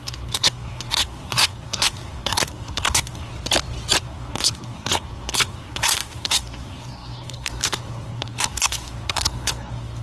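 Small straight-edged survival knife carving a very dry, dead stick: quick scraping cuts about two a second, fewer and further apart in the last few seconds.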